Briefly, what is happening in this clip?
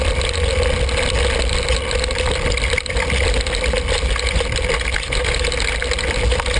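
Mountain bike riding fast down a dirt forest trail, heard from a camera clamped to the handlebars: a steady low rumble with rattle and tyre noise, and a few sharp knocks from bumps in the trail.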